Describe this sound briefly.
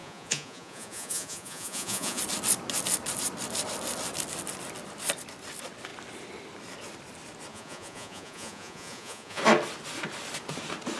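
A damp cloth rag being rubbed over a mahogany chair's wooden posts and rails.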